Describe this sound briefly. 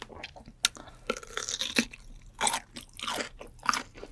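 Close-miked chewing and crunching of grilled dried fish: a dense run of sharp crunches and wet mouth clicks.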